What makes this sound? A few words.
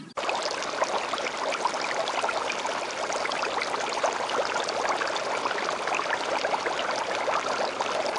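animal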